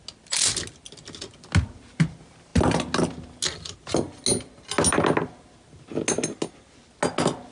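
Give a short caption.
Scattered knocks, clicks and clanks of metal blower parts and hand tools being handled during an ECM blower motor swap.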